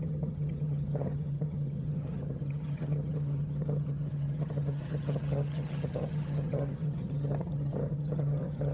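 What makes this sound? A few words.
scooter engine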